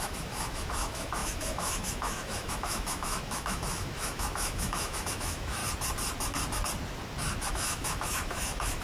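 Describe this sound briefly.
Coloured pencil scratching faintly on squared notebook paper in many short, quick strokes as it goes over the lines of a drawing.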